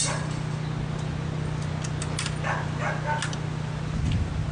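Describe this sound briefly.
Daisy PowerLine 1200 CO2 BB pistol firing at long range.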